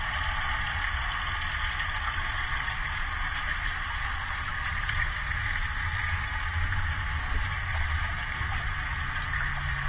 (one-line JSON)
{"title": "SHOUT Park, South Haven, Michigan, USA - SHOUT Park", "date": "2021-07-22 14:14:00", "description": "Hydrophone recording in Black River captures passing boats", "latitude": "42.41", "longitude": "-86.27", "altitude": "176", "timezone": "America/Detroit"}